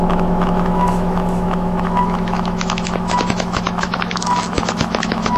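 Steady low hum overlaid with fast, irregular crackling clicks that grow denser in the second half, and short beeps about once a second.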